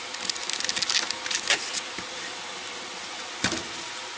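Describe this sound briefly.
Handling noise from a handheld camera being moved around.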